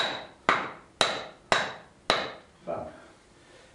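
Hammer tapping something in: five sharp, ringing blows about two a second, then it stops.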